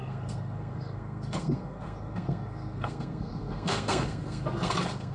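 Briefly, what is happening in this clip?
Irregular knocks and clatters.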